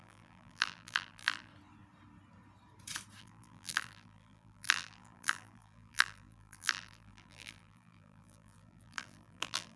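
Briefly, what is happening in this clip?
Kitchen knife slicing broccoli stems on a cutting board.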